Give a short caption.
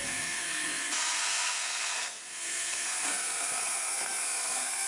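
Soviet L-class steam locomotive letting off steam with a steady hiss.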